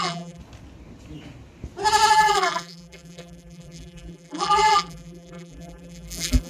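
Goat bleating: three wavering bleats about two and a half seconds apart, and a fourth beginning near the end.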